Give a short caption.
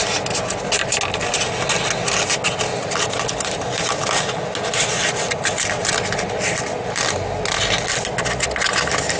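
Origami paper being creased and pinched between fingers.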